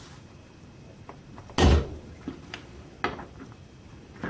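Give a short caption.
Aluminium model-engine parts knocking and clicking together as they are handled and fitted by hand.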